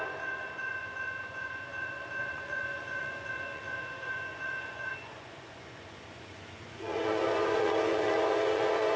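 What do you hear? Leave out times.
Approaching Norfolk Southern GE D9-44CW diesel locomotive: a faint steady rumble.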